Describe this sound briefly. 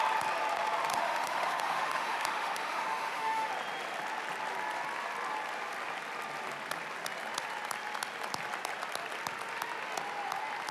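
Large audience applauding and cheering, with shouts and whoops over the clapping.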